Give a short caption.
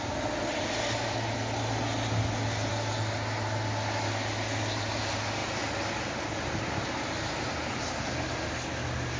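Steady rush of freeway traffic on a rain-wet road: tyres hissing on the wet pavement under a low engine drone from passing trucks and cars.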